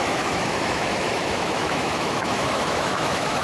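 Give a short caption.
A river rushing over rocks: a steady wash of water noise.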